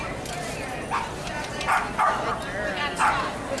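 A dog barking about four times in short, sharp barks over steady crowd chatter.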